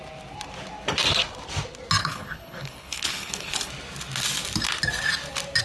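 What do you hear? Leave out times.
Irregular clinks, taps and rustles of a frying pan and seasoning being handled, a handful of short knocks scattered through.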